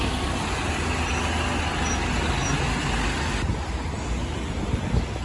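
A double-decker bus driving past close by with a low rumble over street traffic; about two-thirds of the way through the sound changes abruptly to quieter, more distant traffic.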